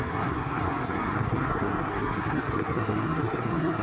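Fire engine's diesel engine running steadily as the truck pulls out of its station bay.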